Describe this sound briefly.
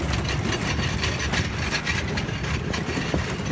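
Small narrow-gauge park train approaching and passing close by: the locomotive running and the open wooden carriages rolling on the rails.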